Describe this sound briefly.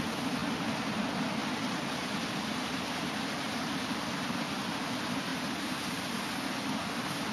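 Ocean surf breaking and washing in, heard as a steady, even rush of noise.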